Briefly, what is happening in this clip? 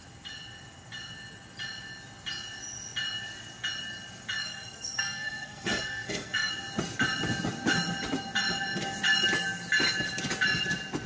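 An exo commuter train of bilevel coaches approaching and passing close, getting steadily louder. Its wheels click rhythmically over the rail joints, faster as it nears, under a steady high whine. Before the train arrives there is a faint steady insect buzz.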